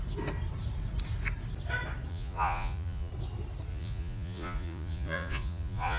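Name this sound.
bird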